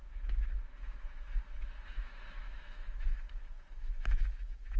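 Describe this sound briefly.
Mountain bike riding down a dirt singletrack: wind rumbling on the microphone over tyre and frame rattle.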